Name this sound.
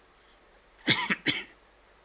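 cough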